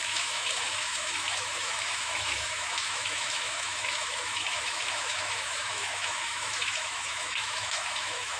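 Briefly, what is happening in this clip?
Sliced onions, green chillies and coriander stems frying in oil in a kadai: a steady sizzle with scattered small crackles as they soften.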